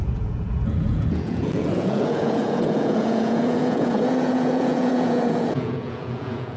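A car running, with a low rumble that builds over the first couple of seconds and a steady drone that eases off about a second before the end. Two short knocks in the middle.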